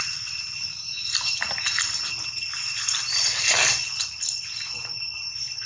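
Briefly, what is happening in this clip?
Outdoor ambience of a steady, high insect drone from crickets or cicadas.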